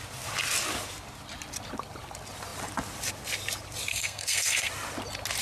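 Handling sounds as a steel tape measure is drawn out and laid along a fish on gravel: a sharp click about three seconds in, then several short scraping, rustling bursts near the end.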